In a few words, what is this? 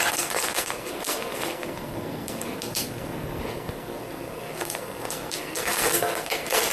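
plastic wrap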